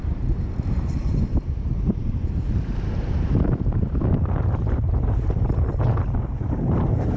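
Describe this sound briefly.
Wind buffeting the microphone over small waves washing in shallow surf.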